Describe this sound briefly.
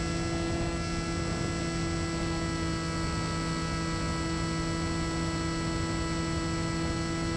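RC flying wing's electric motor and propeller heard from the onboard camera.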